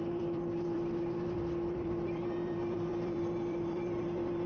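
McCormick X4-60 tractor running at steady revs, driving a Zanon boom-arm flail mower, with one strong steady humming tone over the engine noise.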